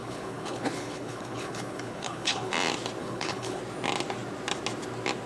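Fingers rubbing and smoothing tape wrapped around a tube: a string of short scratchy rubs at irregular intervals, the loudest about two and a half seconds in.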